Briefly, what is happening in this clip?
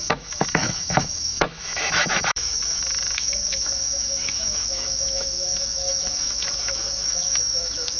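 Steady, high-pitched chorus of insects chirring in the forest.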